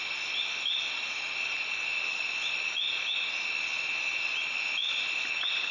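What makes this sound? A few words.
crickets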